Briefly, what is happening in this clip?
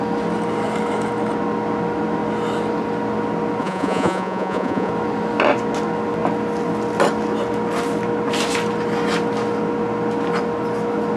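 Steady background hum.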